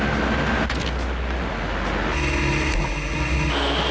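Electric motors and propellers of RC aircraft running, a steady whirring hum. In the second half a higher whine of several steady tones, typical of multirotor propellers, joins in for about a second and a half.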